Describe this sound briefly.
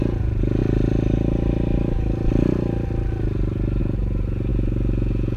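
A 110cc pit bike's single-cylinder four-stroke engine being ridden.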